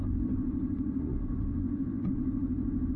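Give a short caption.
Off-road 4x4 engine running steadily at low revs.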